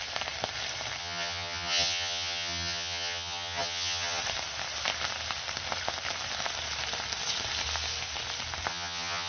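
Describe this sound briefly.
Pieces of fish frying in hot oil in a metal karai.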